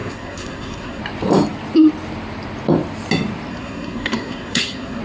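Chopsticks knocking and clinking against a plate of noodle soup: about six short, separate clicks over a few seconds.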